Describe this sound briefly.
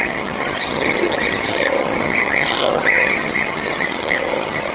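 Evening outdoor ambience: crickets trilling steadily.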